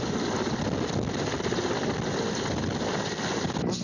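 Mi-8 military transport helicopter taking off: its turbine engines and rotors run loud and steady, with a fast rotor beat. The sound cuts off abruptly just before the end.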